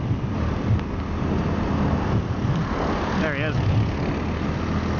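Suzuki DR200's single-cylinder engine running steadily at cruising speed, with wind rushing over the helmet-mounted microphone.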